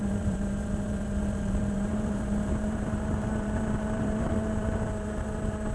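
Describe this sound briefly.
Electric motor and propeller of an AXN Floater Jet RC foam plane in flight, heard from a camera on the airframe: a loud, steady drone with wind rush over the microphone.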